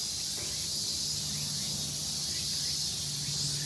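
Steady high-pitched chorus of insects, unbroken throughout, with a low steady hum coming in after about a second and a half.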